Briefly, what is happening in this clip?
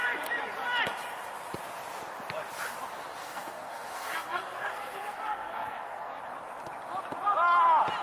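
A football being kicked and bouncing on an artificial-turf pitch.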